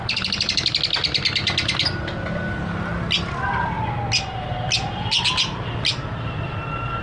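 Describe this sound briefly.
Fischer's lovebirds chirping.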